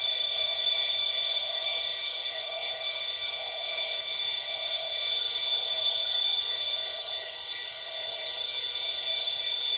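Motors of a German equatorial telescope mount slewing the telescope to a new target, a steady high-pitched whine made of several tones.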